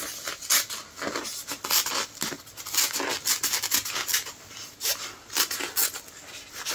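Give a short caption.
Fabric of a Wellensteyn Schneezauber winter jacket being cut and torn apart.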